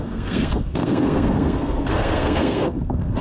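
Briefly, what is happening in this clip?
Snowboard riding on snow: the board's edges scraping and hissing over the snow, with wind buffeting the microphone and several sharp knocks along the way.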